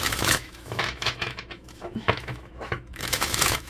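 A deck of cards being shuffled by hand, in several short papery bursts of riffling and flicking.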